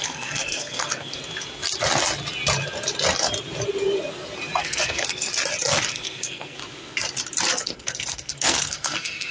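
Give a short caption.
Clear plastic bag crinkling and rustling as it is handled and pulled open around a toy excavator, in irregular crackles.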